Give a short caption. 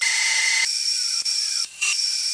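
Short, abruptly edited bursts of MIG welding hiss and crackle as a steel rod is welded to a flat steel bar.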